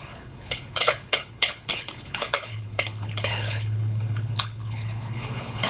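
Eating utensils clinking and scraping against a bowl of ramen noodles as they are stirred and lifted: a quick, irregular string of sharp clicks over a low steady hum.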